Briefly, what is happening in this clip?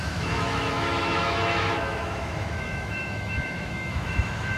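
Canadian National freight train's air horn sounding two long blasts.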